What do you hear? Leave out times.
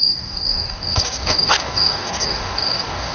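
Crickets chirping in a steady, high, pulsing trill, with short higher buzzes and a few sharp clicks.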